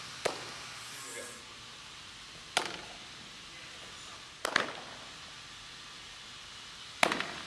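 Four sharp pops of a softball smacking into leather fielding gloves during catch-and-throw drills, echoing in a large indoor hall.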